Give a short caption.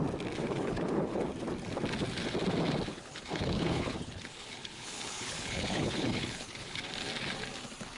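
Wind rushing over an action camera's microphone, with tyres rolling along a BMX track, the noise swelling and dipping in waves as the rider goes over the track's bumps.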